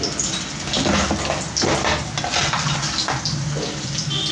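Garlic cloves sizzling in hot oil in a kadhai, a steady hiss with irregular crackling pops, several louder ones about one to two seconds in.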